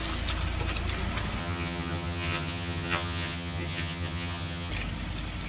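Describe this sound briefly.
Steady outdoor hiss with a few scattered sharp clicks and taps of ice as someone works at an iced-over car door.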